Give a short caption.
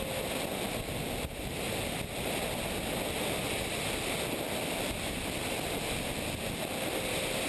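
FPV radio-controlled airplane in flight, heard from its onboard camera: loud, steady wind rush over the microphone mixed with the drone of its motor and propeller, a faint tone drifting slightly in pitch.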